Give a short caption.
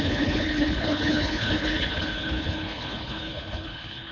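DART electric multiple unit pulling away past the track, its traction motors whining in several slowly rising tones as it gathers speed over a heavy rumble of wheels on rail.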